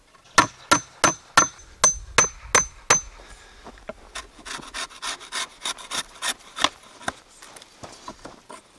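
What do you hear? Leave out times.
Hammer driving nails through a wooden pole rail into a post.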